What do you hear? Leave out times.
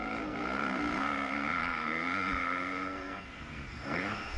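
Dirt bike engine heard from the rider's helmet, revving up and falling back again and again as the bike accelerates, shifts and rolls off around a motocross track.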